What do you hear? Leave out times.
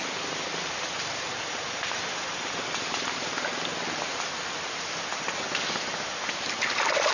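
Steady outdoor hiss with a constant high-pitched whine.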